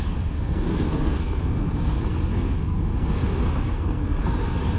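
Passenger train passing at close range over a steel truss railway bridge: a loud, steady rumble of wheels on the rails.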